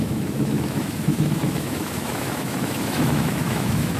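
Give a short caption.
Heavy rain hissing steadily, with low rolls of thunder swelling up several times.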